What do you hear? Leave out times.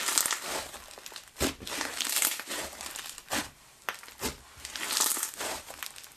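Crunchy green slime being stretched, folded and squeezed by hand, giving off irregular crackles, crunches and sizzles.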